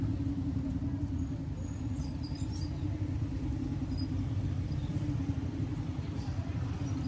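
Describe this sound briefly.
Small motorcycles running slowly in stop-and-go street traffic close by, a steady low engine hum over traffic rumble.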